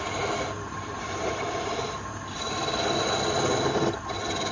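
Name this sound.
wood lathe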